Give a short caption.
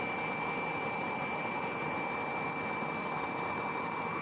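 Electric air blower running steadily, forcing air into a used-oil stove burner.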